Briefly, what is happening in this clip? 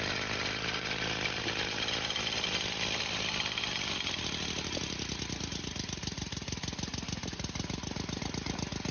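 Homemade three-cylinder compressed-air engine driving a lawnmower body on 150 PSI, a steady run of rapid exhaust puffs.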